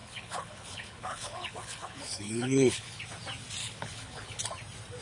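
Chickens clucking in the background, with one louder, longer call rising and falling about two seconds in.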